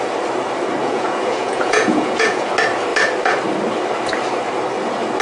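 Metal knife blade clicking against a glass baking dish while slicing through a baked pie-crust roll: five quick sharp clicks about one and a half seconds in, then one more near the end.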